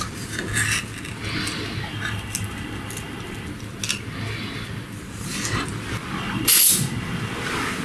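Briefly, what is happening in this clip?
Hands handling a cloth-backed sandpaper strip as it is wrapped around a wooden dowel: scattered rustles, scrapes and sharp crackles.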